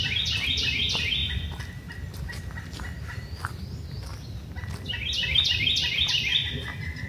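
A songbird singing two songs about five seconds apart, each a quick run of about six repeated high, falling notes.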